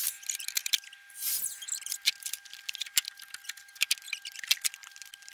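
Scattered clicks, taps and rattles of a sliding miter saw and a wooden decking board being handled, with two short louder scraping rushes, one near the start and one about a second in.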